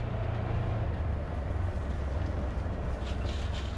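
Diesel tractor engine running steadily, its note dropping a little about a second in, with a few short clatters near the end.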